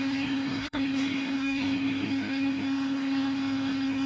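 Steady machine hum of a running motor: one constant low pitch over a noisy drone, which cuts out for an instant about a second in.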